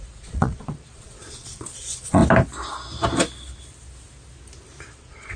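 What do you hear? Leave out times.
Soft scattered rustles, scrapes and light clicks of hands and a plastic dibber working compost while pricking out onion seedlings into a cell tray.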